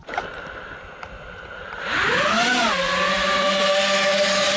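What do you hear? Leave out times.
A click.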